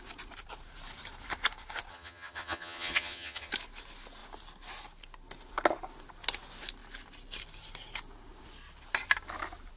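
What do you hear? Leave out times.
A small cardboard flashlight box being opened and its paper packaging torn and handled: irregular scratching, rustling and tearing, broken by sharp clicks.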